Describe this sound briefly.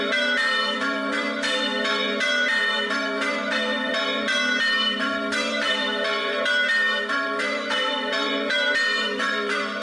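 Three church bells tuned A3, B3 and C♯4 ringing together in a festive peal, with rapid overlapping strokes and no pause.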